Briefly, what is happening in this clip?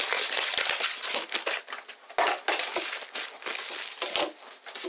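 Product packaging being unpacked: a cardboard box handled with a few light knocks.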